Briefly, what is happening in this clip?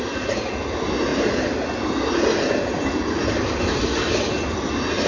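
Freight cars of a BNSF intermodal train rolling past in a steady rumble, their wheels clacking over the rail joints.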